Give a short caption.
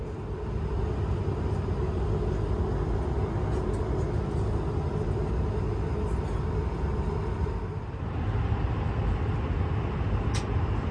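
Airbus A320 cabin noise in flight: the steady roar of the jet engines and rushing air heard from inside the cabin, with a faint steady whine. The level dips briefly a few times.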